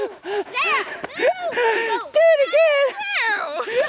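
Children's high-pitched voices calling out and squealing in play, several at once, with no clear words.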